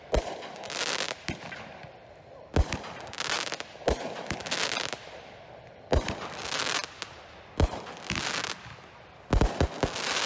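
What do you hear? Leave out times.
Aerial fireworks bursting overhead.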